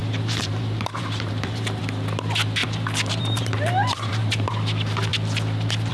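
Pickleball rally: paddles striking the plastic ball and the ball bouncing on the hard court, a string of short, sharp pops at irregular intervals, with players' shoes moving on the court, over a steady low hum.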